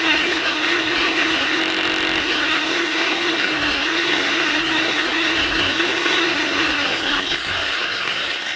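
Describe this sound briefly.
Milling machine running with its disc cutter cutting gear teeth into a turbine gear shaft held in a dividing head.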